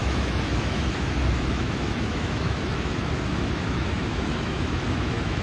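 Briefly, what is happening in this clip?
Steady rushing noise of a swollen, muddy river in flood, with a low rumble underneath.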